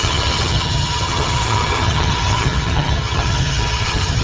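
Steam locomotive running slowly towards the platform: a steady low rumble with a hiss over it.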